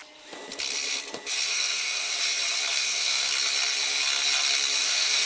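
Laguna Revo 18|36 wood lathe spinning a cherry wood blank, a faint, steady mechanical whirr that comes in about half a second in after a near-silent moment.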